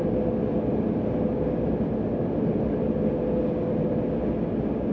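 GMC Hummer EV driving at highway speed: steady road and tyre noise with a steady hum running through it.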